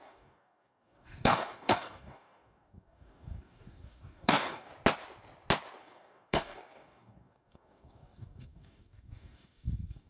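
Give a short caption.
Pistol fire on a shooting course: about thirty shots over the span, some single and some in quick bursts of two to four, with each report trailing off in an echo.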